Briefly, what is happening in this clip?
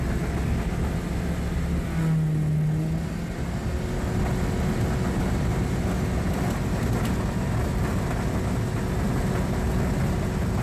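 Homebuilt single-engine light aircraft's engine and propeller running steadily, heard from the cockpit.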